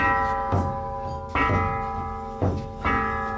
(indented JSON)
{
  "title": "Tachiki Kannon Anyo-Ji - New Years Gongs at Tachiki Kannon",
  "date": "2019-01-27 16:00:00",
  "description": "Tachiki Kannon is a temple/shrine in the city of Otsu. The temple is located at the top of a hill reached by climbing hundreds of steep stone steps.\nEvery Sunday during the first month of the year the temple is open and active for bestowing new year's luck. By custom every person in the neighborhood is supposed to visit to the temple during this time.\nIn the main area worshippers line up to offer money and obeisances to an incense clouded shrine in which Shinto priests are wailing on an array of gongs, drums and chimes. It is hard to be in this area for more than a few minutes as the sound is nearly deafening.",
  "latitude": "34.92",
  "longitude": "135.91",
  "altitude": "239",
  "timezone": "GMT+1"
}